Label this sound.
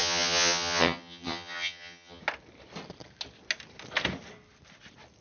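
aluminium foil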